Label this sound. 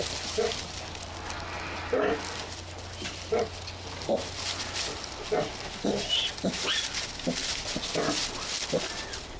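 piglet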